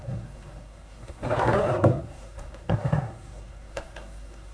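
Handling noise on an FrSky Taranis X7 radio transmitter: hands gripping and shifting its plastic case and clicking its toggle switches, with a louder scraping shuffle about one and a half seconds in and a few sharp clicks around it.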